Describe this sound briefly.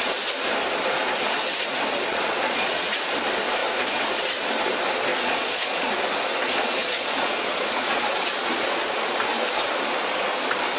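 Rotary pre-made pouch filling and sealing machine running.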